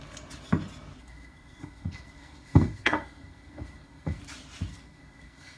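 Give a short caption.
Wooden rolling pin working a sheet of dough on a plastic cutting board: scattered knocks and thumps as the pin and hands bump the board, about eight over the stretch.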